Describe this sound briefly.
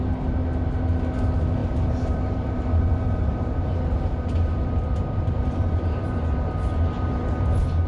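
Alexander Dennis Enviro 400 double-decker bus under way.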